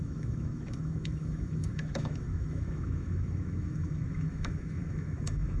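Steady low hum of a distant motorboat engine, a little louder near the end, with scattered light clicks and ticks over it.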